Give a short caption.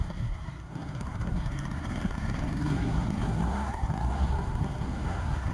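Vintage two-stroke trials motorcycle climbing a steep rocky hill, its engine revving up and down again and again as the rider works the throttle.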